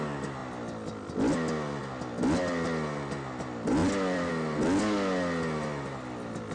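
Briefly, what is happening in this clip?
2025 Beta 250 Xtrainer's single-cylinder two-stroke engine, warmed up, revved in three pairs of quick throttle blips: each rises sharply and falls back to idle.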